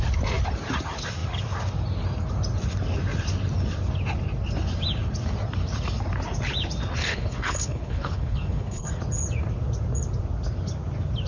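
A Great Pyrenees and a black cocker spaniel puppy play-wrestling on grass, with faint puppy sounds over a steady low rumble. A few short, high bird chirps come in the second half.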